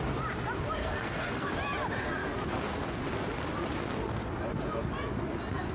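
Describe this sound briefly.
Young footballers shouting and calling to each other on the pitch over a steady outdoor rush.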